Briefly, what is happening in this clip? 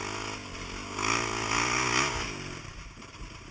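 Off-road motorcycle engine revving up and down as it is ridden.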